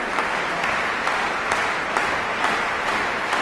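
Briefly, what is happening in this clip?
Concert audience applauding.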